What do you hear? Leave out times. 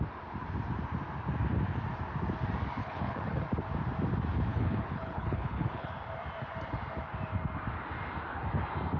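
Twin-engine jet airliner landing. Uneven low rumbling on approach gives way after touchdown to a swelling engine roar.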